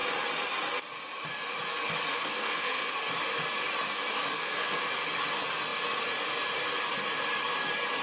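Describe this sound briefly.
Electric hand mixer running steadily, its twin beaters churning a dry, crumbly dough in a stainless steel saucepan.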